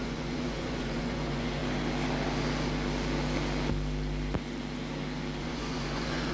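Steady electrical hum and hiss of an old live microphone recording during a pause in the recitation, with a few sharp clicks, two of them about half a second apart midway.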